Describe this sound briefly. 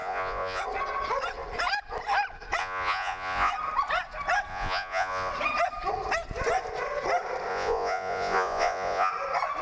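A pack of dogs barking and yipping nonstop, many high-pitched barks overlapping.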